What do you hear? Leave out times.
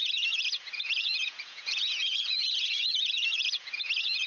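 Lesser whistling ducks calling.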